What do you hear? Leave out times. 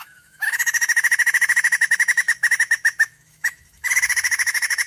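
White-crested laughingthrush calling loudly in three long bursts of rapid, repeated cackling notes, with short single calls between them.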